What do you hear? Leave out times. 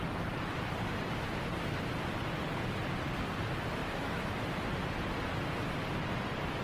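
Loud, steady rushing noise like static or rushing air, with no voice or tune.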